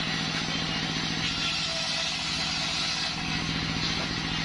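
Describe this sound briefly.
Belt-driven circular saw bench ripping a waru (sea hibiscus) wood plank lengthwise. The blade's cutting noise runs steadily over the hum of its stationary engine.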